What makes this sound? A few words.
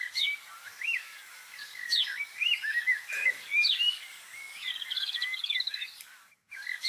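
birds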